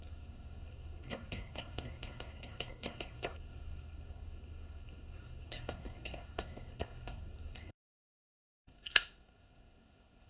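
A metal spoon stirring coffee in a ceramic mug: quick clinks against the side in two spells of about two seconds each. A single sharp click follows a little later.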